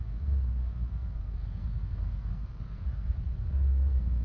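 Low rumble of idling motorbike and car engines in stopped traffic, swelling louder twice, about half a second in and near the end.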